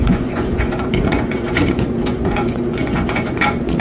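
Small metal clicks and taps of a lock being fitted onto the sliding glass doors of a reptile enclosure, scattered irregularly, over a faint steady hum.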